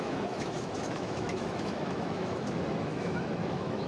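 A San Francisco cable car being turned on the Powell Street turntable, a steady loud rumble of its wheels and the turntable with scattered metallic clicks.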